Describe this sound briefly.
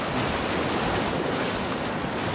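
Continuous whitewater rapids rushing loudly around a packraft, with waves splashing over the bow. The rush swells and eases at times.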